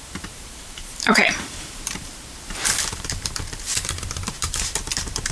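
Typing on a computer keyboard: a quick run of faint keystrokes through the second half.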